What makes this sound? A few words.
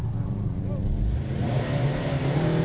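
sports car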